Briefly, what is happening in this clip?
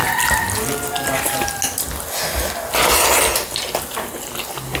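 People eating rice and fish curry with their hands: chewing, and fingers mixing rice on steel plates.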